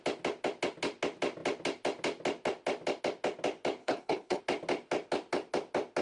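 A hammer, swung sideways in a cramped space, drives a steel Romex staple into a wooden rafter with rapid, even taps, about six a second. Each tap has a short ring.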